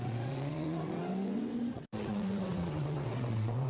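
Rally car engine revving, its note climbing steadily as the car pulls away through the corner. A sudden brief dropout about halfway through is an edit cut. After it, a second rally car's engine note falls steadily in pitch as it comes up to the junction.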